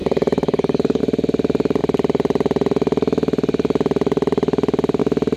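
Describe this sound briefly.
Dirt bike engine running at a steady low speed.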